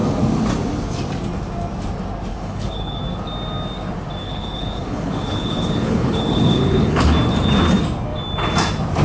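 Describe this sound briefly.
Inside a city tram at a stop.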